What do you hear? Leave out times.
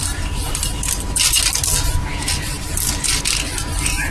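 Aerosol spray can of silver alloy wheel paint hissing in short repeated bursts.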